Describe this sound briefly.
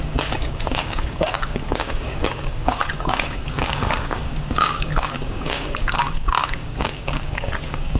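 Close-miked chewing of frozen passion fruit ice, a steady run of many quick, sharp crunches as the ice breaks between the teeth.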